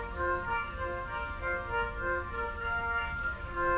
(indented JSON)
{
  "title": "vianden, grand rue, fanfare from the castle",
  "date": "2011-08-09 16:24:00",
  "description": "In the morning time. Walking up the cobblestone street at the medieval festival weekend of the town. The fanfare sound coming from the caste.\nVianden, Hauptstraße, Fanfare vom Schloss\nMorgens. Auf dem Weg hinauf zum Mittelalterfestival der Stadt. Die Fanfare erklingt aus dem Schloss.\nVianden, rue principale, fanfare du château\nLe matin. En chemin vers le festival médiéval de la ville. Le son de la fanfare en provenance du château.\nProject - Klangraum Our - topographic field recordings, sound objects and social ambiences",
  "latitude": "49.93",
  "longitude": "6.20",
  "timezone": "Europe/Luxembourg"
}